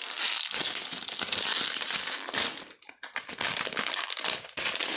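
Foil sachet of LEGO bricks crinkling and crackling as hands pull at its firmly sealed top to tear it open, with a brief quieter moment about three seconds in.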